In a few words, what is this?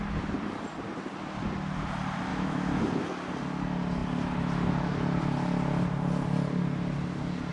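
jet airliner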